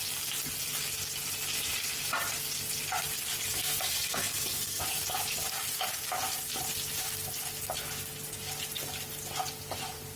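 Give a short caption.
Hot coconut oil sizzling in a ceramic-coated frying pan as mustard seeds, urad and chana dal, curry leaves and a dried red chilli fry for a tempering. A wooden spoon stirs and scrapes the pan, with scattered sharp clicks.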